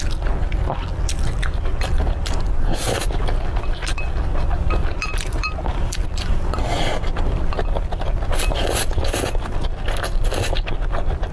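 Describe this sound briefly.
Close-up eating sounds: wooden chopsticks clinking and scraping against a glass bowl, with slurping and chewing of noodles. Many short clicks and mouth noises through the stretch, over a steady low hum.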